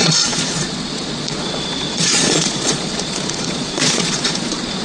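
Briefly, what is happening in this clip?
Campfire coals being raked and poked with a tool to bury a foil-wrapped food packet: irregular scrapes, clinks and knocks of wood and embers, with the fire crackling.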